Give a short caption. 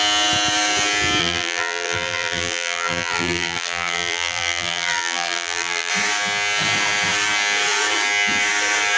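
Electric hair clippers running with a steady buzz as they cut the hair at the back of the neck.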